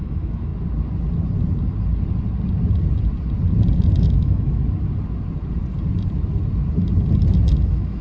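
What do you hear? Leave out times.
A car driving along the road: a steady low rumble of engine and tyre noise that swells a little at times.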